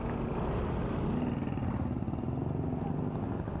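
Steady running noise of a Honda Click 125i single-cylinder scooter creeping through dense traffic, mixed with the engines of other motorcycles close around it.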